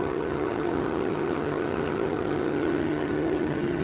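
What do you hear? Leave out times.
DC-converted swamp cooler with a 12-volt car radiator fan running steadily, blowing air out through its louvers: a constant rush of air over a steady hum.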